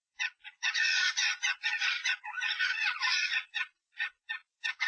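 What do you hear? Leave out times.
European starlings fighting inside a nest box: harsh, screeching squawks in quick bursts, the aggressive calls of a territorial fight between an intruding starling and the resident pair.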